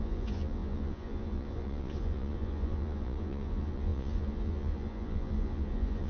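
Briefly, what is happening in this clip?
Car cruising at highway speed, heard from inside the cabin: a steady low rumble of road and engine noise with a low hum.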